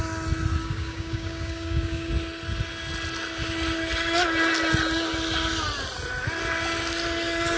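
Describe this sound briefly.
Small electric motor of an HJ808 RC speed boat whining as it drives across the water.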